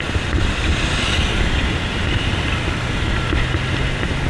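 Wind buffeting the microphone of a bicycle-mounted action camera while riding, over a low rumble of street traffic, with a few sharp light clicks from the bike.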